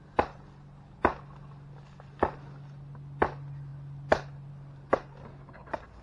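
Dead wood being struck or broken while gathering firewood: seven sharp knocks about a second apart, the last one weaker.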